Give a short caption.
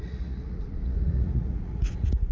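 Infiniti sedan heard from inside the cabin: the engine idles steadily with a few small clicks and knocks.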